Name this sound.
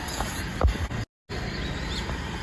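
ambience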